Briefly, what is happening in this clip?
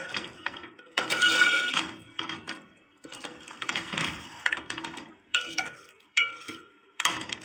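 A metal spoon scrapes and clinks against a metal pot in irregular strokes as mutton pieces are stirred and fried down (bhuna) in their masala.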